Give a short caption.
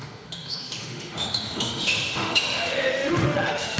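A basketball bouncing and being dribbled on a hardwood gym floor, with players shouting to each other across a large gym.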